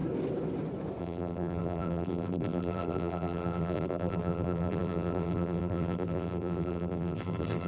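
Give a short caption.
Small park train's open passenger car running along the track: a steady, loud rumble and rattle of the wheels and car.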